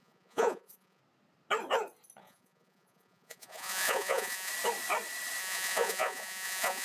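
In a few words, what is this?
hair dryer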